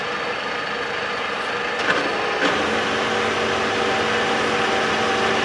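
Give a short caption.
TOS FA5V heavy vertical milling machine's knee and table traversing upward under power, running with a steady mechanical gear hum.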